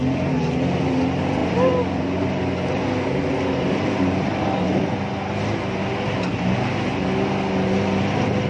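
Offroad jeep engine running steadily while driving slowly along a dirt track, its note holding even with small shifts in pitch.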